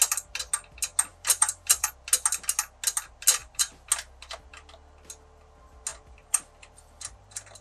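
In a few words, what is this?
ratchet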